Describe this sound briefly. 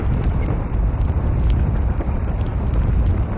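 Wind buffeting the microphone on a moving ferry's open deck: a loud, uneven low rumble, with scattered light clicks.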